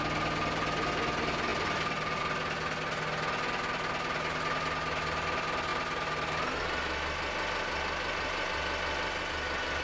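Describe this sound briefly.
Turbocharged inboard diesel engine of a fishing boat running, with a steady low rumble and a high whine.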